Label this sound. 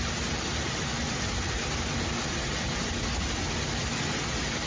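rain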